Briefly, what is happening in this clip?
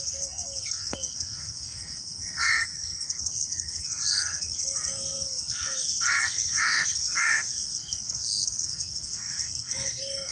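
Insects droning in a steady high-pitched buzz.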